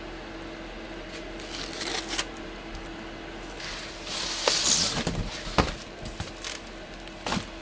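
Packing tape and plastic wrap on a cardboard shipping box being slit with a blade and torn open, with cardboard scraping and a few sharp knocks as the outer box is pulled off. The loudest tearing and scraping comes a little past the middle. A steady low hum runs underneath.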